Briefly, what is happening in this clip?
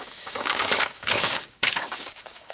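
Paper rustling and crinkling in irregular bursts as book pages and a loose printed sheet are handled and moved about.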